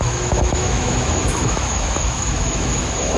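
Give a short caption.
Crickets trilling steadily, one constant high-pitched tone.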